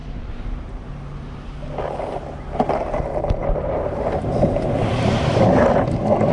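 Cruiser skateboard wheels rolling on a concrete sidewalk, starting about one and a half seconds in and getting louder as the board picks up speed.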